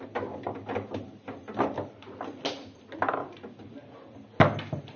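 Table football being played: a rapid run of clacks and knocks from the ball and the plastic players striking it, with the rods rattling in the table, and one loud bang about four and a half seconds in.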